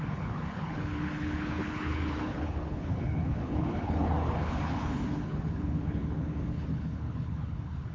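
Road traffic: vehicles passing by, two swelling rushes about one and a half and four seconds in, over a steady low engine rumble.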